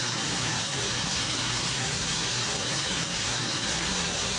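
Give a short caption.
Steady, even hum and hiss of a Chevrolet Malibu hybrid running, with its engine turning and its fans on, heard from inside the cabin.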